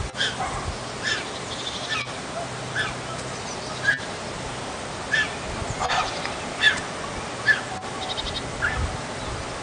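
Griffon vulture chick giving short, repeated begging calls, about one a second, as it begs the adult to feed it by regurgitation.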